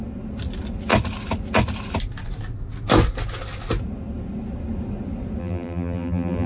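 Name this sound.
wrapper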